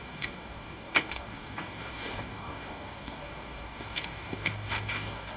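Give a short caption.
Flat-blade screwdriver turning the small screws that hold the compressor's head cover: a few scattered sharp metal clicks and ticks as the blade seats in the screw slots.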